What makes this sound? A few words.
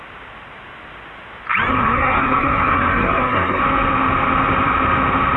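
drone motors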